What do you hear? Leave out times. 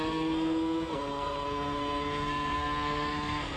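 Simson's tuned 85cc two-stroke reed-valve engine with a custom expansion-chamber exhaust pulling hard, its pitch climbing.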